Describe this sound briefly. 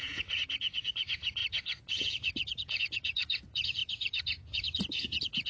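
Kingfisher nestlings in their burrow nest giving high chirping begging calls, fast-repeated and almost continuous.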